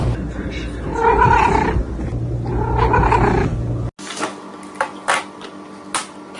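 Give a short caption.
A domestic cat making three drawn-out yowling calls, over a low steady hum.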